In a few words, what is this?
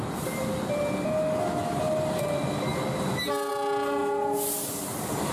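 train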